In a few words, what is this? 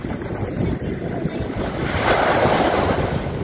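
sea waves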